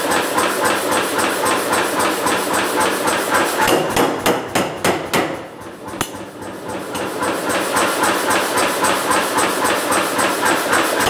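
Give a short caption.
Air power hammer forging red-hot steel in a tong-making jig.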